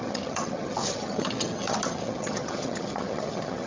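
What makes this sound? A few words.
screwdriver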